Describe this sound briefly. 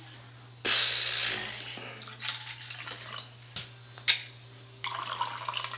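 Juice poured from a plastic bottle into a plastic cup in a few gushes, with light clicks from handling the bottle and cup.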